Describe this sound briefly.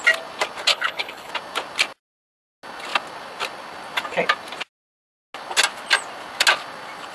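Small metallic clicks and taps of hands working the throttle linkage and cable on a garden tractor engine's carburetor, with the engine stopped.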